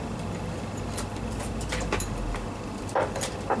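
A few faint clicks and light knocks of small items being handled on a workbench, with the sharpest knock about three seconds in.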